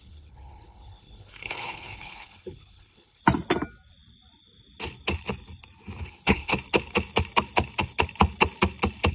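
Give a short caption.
Pestle pounding peanuts in a mortar.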